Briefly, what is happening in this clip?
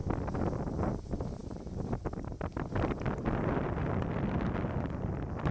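Wind buffeting the microphone of a camera moving down a ski slope.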